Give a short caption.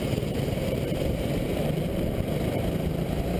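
Rental racing go-kart's engine running hard under the onboard camera.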